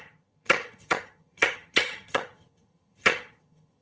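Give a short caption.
Kitchen knife cutting cucumbers on a wooden cutting board: a few separate knocks as the ends are trimmed off.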